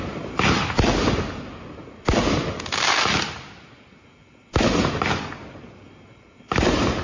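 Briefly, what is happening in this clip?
T-Rex 200-gram consumer fireworks cake firing its shots.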